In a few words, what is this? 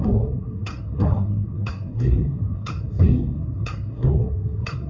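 metronome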